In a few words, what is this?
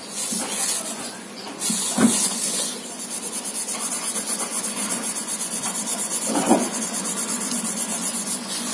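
wire wool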